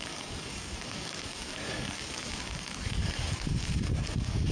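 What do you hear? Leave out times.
Footsteps crunching and shuffling through deep fresh snow, a steady crackly texture.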